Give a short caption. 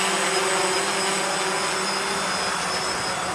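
DJI Phantom quadcopter's electric motors and propellers whirring as it flies, the pitch of the whine shifting up and down as it manoeuvres.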